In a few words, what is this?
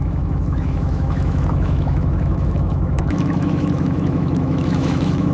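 boat engine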